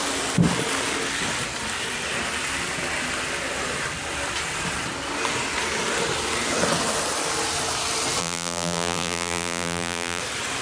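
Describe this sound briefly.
Märklin Z-scale model trains running on the layout: a steady hissing rattle of tiny wheels on the track with a faint motor hum that comes and goes.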